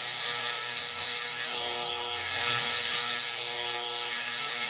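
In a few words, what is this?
TIG welder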